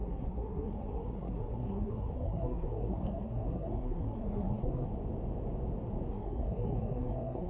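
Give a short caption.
Toyota Auris cruising at motorway speed, heard from inside the cabin.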